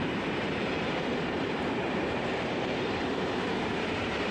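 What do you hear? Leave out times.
Freight wagons rolling past on the rails: a steady loud rumble of wheels with clickety-clack over the rail joints. Underneath.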